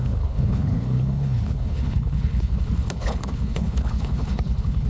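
Quad bike (Гепард ATV) engine idling while the rider rocks the machine to get its gearbox to engage a gear, which will not shift without rocking. The engine note rises and falls briefly about a second in, and a few sharp clicks come around three seconds in.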